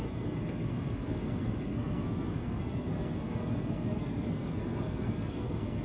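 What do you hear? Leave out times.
Steady cabin noise of a Boeing 737-800 on approach with flaps extended: the low rumble of its CFM56-7B turbofan engines and the rushing airflow, heard inside the cabin at a window seat.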